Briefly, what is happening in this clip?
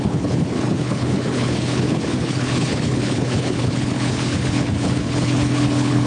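Outboard motor driving an aluminum bass boat under way, a steady engine drone with a rush of wind and water over it. The motor is running well again now that the primer bulb is being squeezed the right way.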